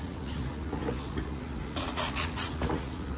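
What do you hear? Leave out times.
Kitchen knife cutting through an eggplant on a cutting board.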